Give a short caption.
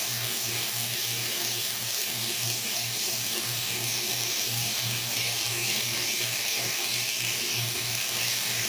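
Seasoned beef neck bones sizzling steadily as they sear in a hot frying pan, with a low steady hum underneath.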